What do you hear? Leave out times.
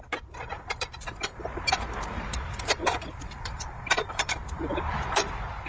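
Scattered metallic clinks and knocks from work on a steel lattice mast.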